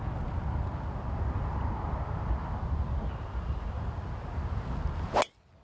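Wind rumbling on the microphone, then a single sharp crack of a driver's clubhead striking a golf ball off the tee near the end.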